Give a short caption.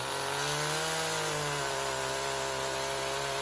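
Gas chainsaw running at high revs while cutting into a log.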